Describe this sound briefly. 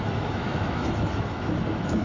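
Electric commuter train running on the rails, heard from beside the driver's cab: a steady rumble of wheels and running gear with a low hum and occasional clicks over the track.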